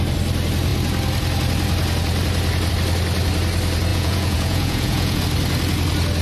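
MTZ-80 tractor's four-cylinder D-240 diesel engine idling steadily after a cold start, a constant low hum.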